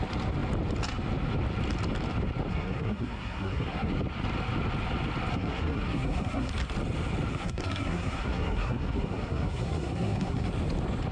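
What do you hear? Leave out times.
Wind rushing over the camera microphone of a road cyclist riding at race speed, with tyre and road noise underneath.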